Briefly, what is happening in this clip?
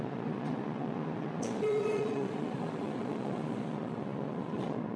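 JR Kyushu 303 series commuter train standing at a station as its doors close: a click.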